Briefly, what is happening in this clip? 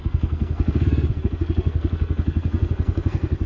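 Dirt bike engine running steadily at low revs, an even, rapid putter.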